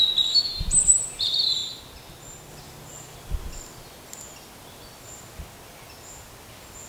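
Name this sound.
bird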